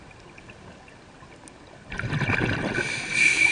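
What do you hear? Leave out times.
Underwater sound of a scuba diver's breathing.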